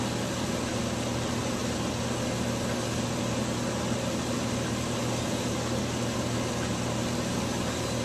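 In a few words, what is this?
fan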